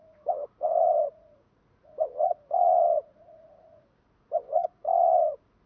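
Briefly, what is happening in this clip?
Spotted dove cooing.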